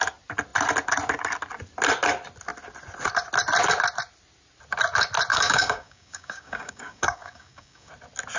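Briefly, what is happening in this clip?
A sealed Hot Wheels blister card being handled: the plastic bubble and card crinkle and scratch in irregular clicks.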